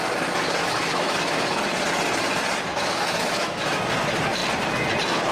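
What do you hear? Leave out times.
Intamin launched inverted steel roller coaster train running along its track, a loud steady rush of noise.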